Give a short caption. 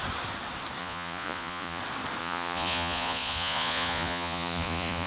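Vehicles passing on a wet, icy highway in freezing rain: tyre hiss that swells and fades several times.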